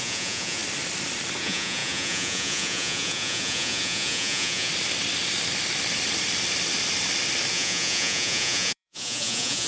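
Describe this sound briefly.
Pork pieces sizzling steadily as they fry in a pan without oil, in their own fat and lemon juice.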